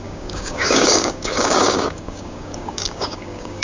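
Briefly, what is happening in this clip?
Close-miked eating of chicken noodles: chewing with wet mouth clicks.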